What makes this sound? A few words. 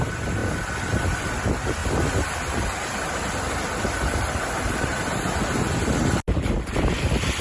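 wind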